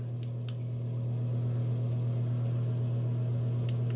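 A small battery-powered 4-inch handheld fan running steadily: a constant low motor hum with airy blade noise, and a few faint clicks from handling it.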